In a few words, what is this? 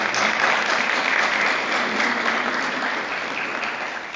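applause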